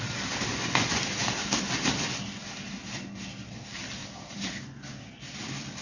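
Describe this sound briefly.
Thin clear plastic disposable gloves and their plastic bag crinkling and rustling in uneven spurts as they are taken out and pulled onto the hands.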